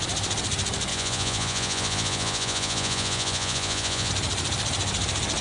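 Impact sprinklers running on pumped water: the spray hisses and the sprinkler arm ticks rapidly and evenly.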